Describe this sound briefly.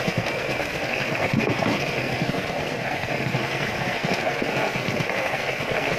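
Water running steadily from a hose pipe into a plastic barrel and splashing over, with a few short knocks along the way.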